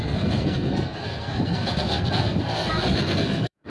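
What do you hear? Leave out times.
Indistinct voices of people talking over a steady, noisy outdoor rumble.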